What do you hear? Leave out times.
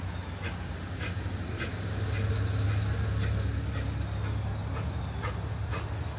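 Steam train running slowly on the track.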